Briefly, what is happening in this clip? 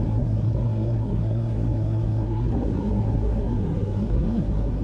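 Cessna 172's single piston engine and propeller droning steadily in the cockpit during the landing approach.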